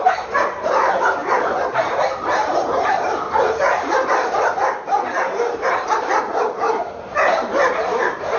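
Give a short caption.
Many dogs in kennel runs barking at once without letup, a dense din of overlapping barks.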